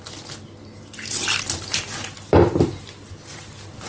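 Lukewarm water poured from a glass bowl, dripping and splashing into flour in a wooden mixing bowl, with one louder splash about two and a half seconds in.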